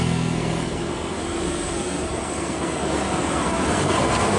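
Road traffic on a hill: loaded diesel cargo trucks climbing toward the roadside with a steady engine drone and tyre noise, getting louder about four seconds in as a car passes close.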